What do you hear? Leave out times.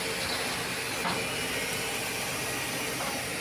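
Sumitomo excavator's diesel engine running steadily under hydraulic load as it swings and dumps soil.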